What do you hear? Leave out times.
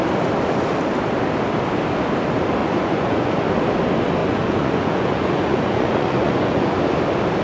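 Atlantic Ocean surf breaking on a beach.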